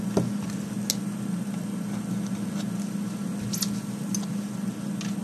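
Light clicks and short scrapes of nail-stamping tools on a metal stamping plate, as polish is scraped across an image and a silicone stamper is pressed onto it, over a steady low hum.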